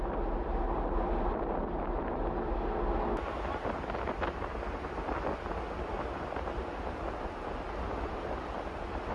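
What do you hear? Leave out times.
Ferry's engines drone low with a steady hum inside the ship.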